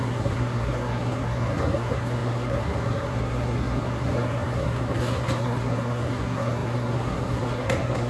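A steady low mechanical hum with a faint hiss, like a kitchen appliance or fan running. Over it, a few faint crinkles of a plastic bag as fish fillets are pulled out of it, mostly in the second half.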